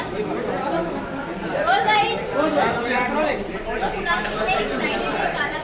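Several people's voices talking over one another: indistinct chatter among a small crowd.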